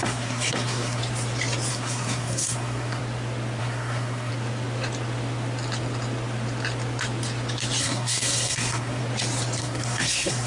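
Plastic card holders being handled on a desk: a few light clicks, then brief scratchy sliding and rubbing noises near the end, over a steady low electrical hum.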